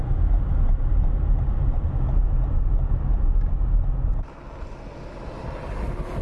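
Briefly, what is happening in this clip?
Wind buffeting the microphone as a heavy, steady rumble over traffic noise.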